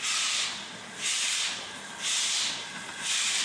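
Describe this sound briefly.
Steam tank locomotive working slowly towards the listener.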